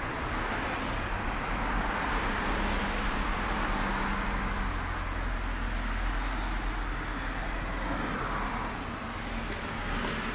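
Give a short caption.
Road traffic: cars passing one after another on a nearby road, each swelling and fading.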